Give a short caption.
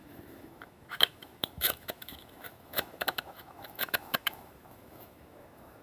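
Small flathead screwdriver scraping and picking carbon deposits from around the valves in a Honda DOHC cylinder head's combustion chamber.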